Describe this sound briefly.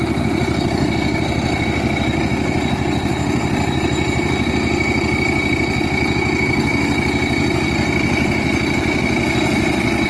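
Engine of a homemade mini tractor running steadily as it drives a front-mounted mower deck cutting grass, with a steady high whine above the engine sound.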